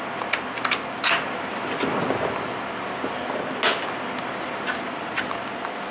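Scattered light clicks and knocks of a laptop and its plastic cooling-pad stand being handled and tilted, with two sharper clicks a little past one second and near four seconds and a soft rustle around two seconds.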